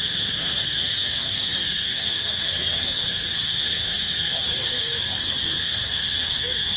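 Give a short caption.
Steady, high-pitched chorus of forest insects droning without a break.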